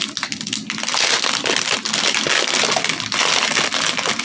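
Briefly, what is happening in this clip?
Clear plastic bag crinkling and rustling in the hands as small bags of diamond painting drills are pulled out of it, irregular throughout.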